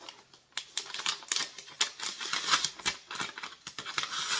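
Brown paper parcel wrapping crackling and clicking as fingernails pick and scratch at it to open it, in quick irregular clicks, with a denser rustle near the end.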